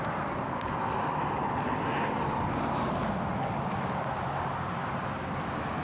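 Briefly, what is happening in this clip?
Road traffic on a highway, a steady rumble of tyres and engines that swells a few times as vehicles go by.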